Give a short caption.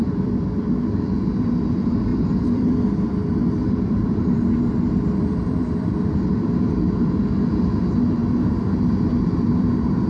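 Steady low rumble of a Boeing 737 MAX 8 airliner on the ground, heard from inside the cabin, with a constant low hum running through it.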